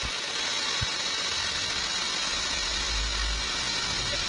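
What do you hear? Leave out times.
Electric drill running steadily, spinning a homemade impeller pump submerged in a tub, with water spraying from its hose.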